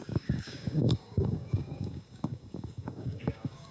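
Quick low hand-drum strokes, about five a second, with the loudest just after half a second in, and voices faintly behind them.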